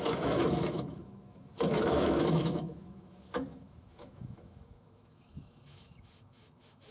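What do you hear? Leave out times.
Small gas engine on a wheel-line irrigation mover being coaxed to start with starting fluid.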